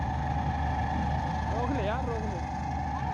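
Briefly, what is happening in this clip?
Combine harvester running steadily as it cuts paddy: a continuous engine drone under a steady high whine from the machine.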